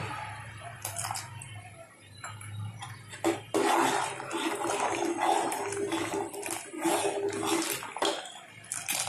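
Tamarind water poured from a steel bowl into a pot of sambhar, then a steel ladle stirring the thin lentil curry, sloshing and clinking against the steel pot from a few seconds in.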